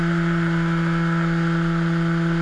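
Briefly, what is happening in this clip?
HobbyKing Cessna 182 1.5 m RC floatplane's electric motor and propeller running at steady cruise throttle, a constant whine over rushing air noise, heard from a camera on the airframe.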